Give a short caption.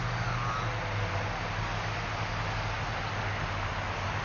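Radio-controlled model Airbus A400M flying overhead, its motors a faint, thin, steady high whine over a low steady rumble.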